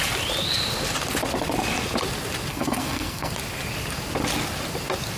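Long-tailed macaques moving about on gravel: scattered short taps and scuffs, a brief rising squeak about half a second in, and a few short calls around one and a half and two and a half seconds in.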